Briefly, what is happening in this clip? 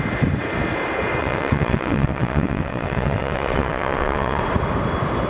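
McDonnell Douglas MD-80's rear-mounted Pratt & Whitney JT8D turbofans running as the jet rolls down the runway.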